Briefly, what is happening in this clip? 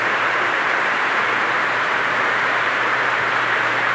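Large audience applauding steadily, a dense unbroken clapping that holds at an even level.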